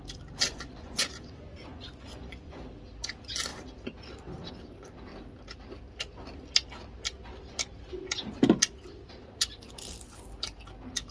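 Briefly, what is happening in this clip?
A person eating fish and raw vegetables close to the microphone.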